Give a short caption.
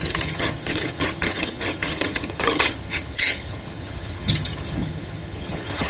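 Tailor's scissors snipping through stiff, folded buckram in a long run of short cuts.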